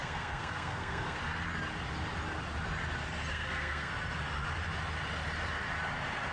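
Diesel engines of a Cat 657G wheel tractor-scraper running steadily under load as it moves topsoil: a low, even engine note with a faint higher whine wavering above it.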